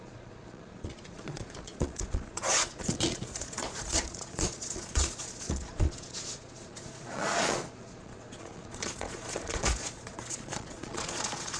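Plastic shrink wrap crinkling and tearing as it is stripped off a sealed box of trading cards, in a run of sharp crackles. Near the end, a denser crinkle of foil card packs being handled in the opened box.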